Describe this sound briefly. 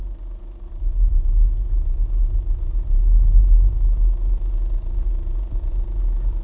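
A loud, uneven low rumble with a faint steady hum above it.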